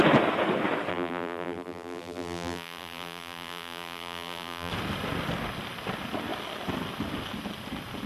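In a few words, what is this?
thunderstorm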